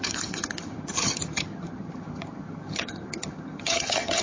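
Scissors snipping through a plastic sachet in a few short, crisp cuts spread over several seconds, with a cluster of snips about a second in and another near the end.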